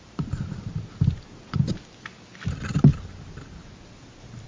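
Handling noise on a handheld camera: irregular low bumps and soft clicks, with a sharper knock about three seconds in and another at the very end.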